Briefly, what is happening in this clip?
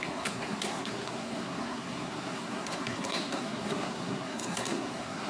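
Kitchen knife ticking and tapping against the cutting board while a red cornetfish is cut open.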